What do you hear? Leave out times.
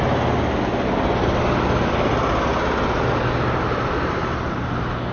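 Street traffic: a motor vehicle passes close by.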